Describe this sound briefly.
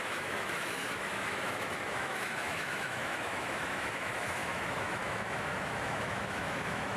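Large hydraulic excavator's diesel engine running steadily under load as it loads rock into a mining dump truck.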